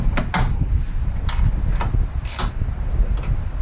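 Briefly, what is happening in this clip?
Small metal clicks and taps of a combination wrench working a 10 mm screw that holds a headlight ground wire, a few single clicks spread apart.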